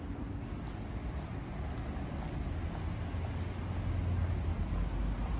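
City street traffic: a steady low vehicle engine rumble that grows louder partway through, as a vehicle passes close by.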